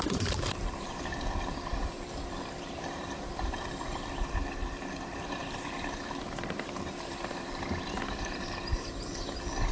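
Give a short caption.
Water lapping and trickling against a fishing kayak's hull, with a steady hum underneath.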